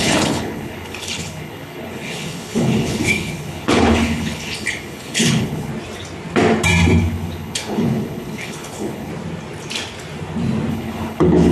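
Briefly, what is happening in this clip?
Water poured from a steel mixer-grinder jar into a steel pot of curry, with a few sharp metal clinks against the pot.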